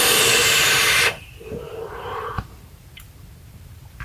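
A drag on a VooPoo Drag vape: a steady hiss of air drawn through the atomiser for just over a second, then a softer exhale of the vapour lasting about a second.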